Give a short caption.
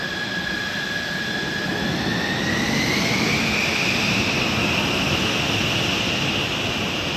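Mitsubishi F-2 fighter's F110 turbofan jet engine running on the ground with a steady high whine over a rushing hiss.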